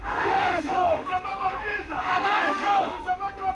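A crowd of protesters shouting a slogan together, with a loud shouted phrase about every two seconds.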